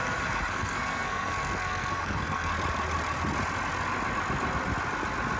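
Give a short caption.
Cockshutt 1850 tractor's engine running at a steady, low speed as the tractor drives slowly.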